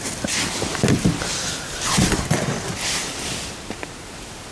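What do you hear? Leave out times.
Scattered light clicks and knocks with brief rustling: fishing tackle being handled while a small wobbler is put on the line.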